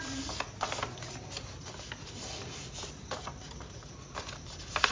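A sheet of paper rustling and crinkling as it is handled and folded by hand into a paper airplane, with scattered light crackles and a sharper one near the end.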